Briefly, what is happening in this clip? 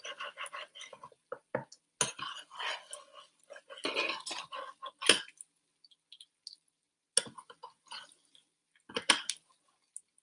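Metal spatula scraping and tapping on an electric griddle as it works under a frying cheese crust, in short irregular bursts with a few sharp clicks.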